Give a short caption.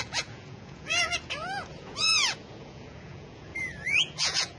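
Indian ringneck parakeets calling.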